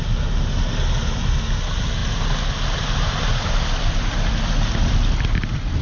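Jeep Wrangler Rubicon driving through a shallow water crossing toward and past the microphone: engine running under a steady rumble while the tyres splash and churn through the water, the splashing swelling in the middle.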